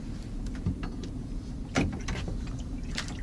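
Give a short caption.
Water lapping and sloshing against the hull of a small drifting boat, a steady low rumble, with scattered light clicks and knocks from handling the rod and gear.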